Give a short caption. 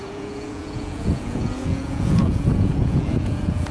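Model airplane's motor and propeller running in flight.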